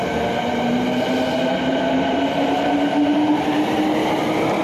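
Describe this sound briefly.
Subway train pulling out of the station: its motor whine climbs steadily in pitch as it gathers speed.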